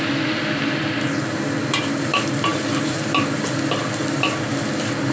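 Minced garlic sizzling in hot oil in a blackened wok while a metal spatula stirs it, scraping and clicking against the wok about every half second. The garlic is being sautéed until golden.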